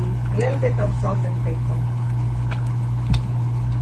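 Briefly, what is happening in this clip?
Cubed Yukon potatoes frying in butter and olive oil in a nonstick skillet: a steady sizzle over a constant low hum, with a few sharp clicks.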